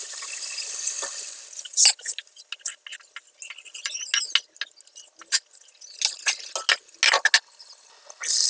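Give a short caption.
A pan of fish and tomato curry simmering, with a steady hiss of bubbling and the spatula clacking against the pan as it is stirred.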